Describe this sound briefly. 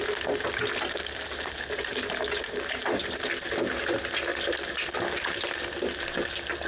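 Battered sweetfish (ayu) and drizzled batter frying in a tray of hot oil.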